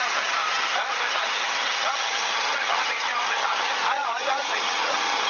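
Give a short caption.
Boat generator engine running steadily, a constant drone with a steady hum.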